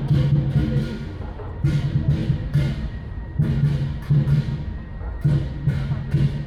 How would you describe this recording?
Festivals, Walking on the road, Traditional and modern variety shows, Keelung Mid.Summer Ghost Festival